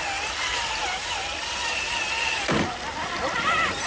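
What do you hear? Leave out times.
Traxxas TRX-4 RC crawler driving through a shallow creek: its electric motor and gears whine, rising and falling with the throttle, over the steady running of the stream.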